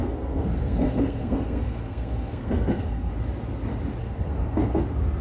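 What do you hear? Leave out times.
E231-series electric train running on rails, heard from inside the cab.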